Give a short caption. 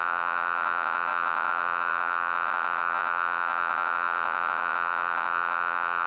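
Steady cabin noise from a Zlín Z-42's six-cylinder engine and propeller in flight, an even rushing drone with a couple of slight steps in level.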